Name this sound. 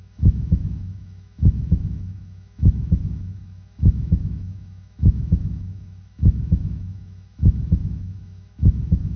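bass pulse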